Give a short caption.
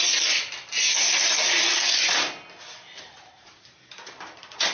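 Manual tile cutter (Cortag Master 125): a few clicks and knocks as the porcelain strip is set on the bed.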